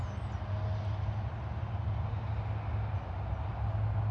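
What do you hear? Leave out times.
Low, steady drone of approaching Tasrail TR-class diesel locomotives, still distant, growing slowly louder.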